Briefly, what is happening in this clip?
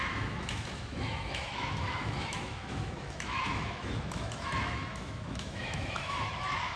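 Repeated thuds echoing in a large gymnasium, with voices among them.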